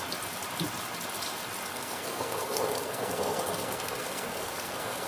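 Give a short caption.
Steady rain: a constant hiss of drops pattering on a surface.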